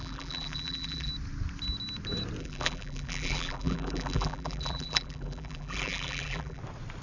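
A spinning reel being cranked against a hooked fish, a small Goliath grouper, with short runs of quick high ticking from the reel. A few louder swishes come in the middle and again near the end.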